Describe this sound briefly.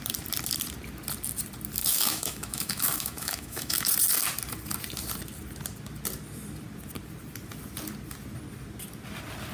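A hockey card pack's wrapper being torn open and crinkled in several sharp rips.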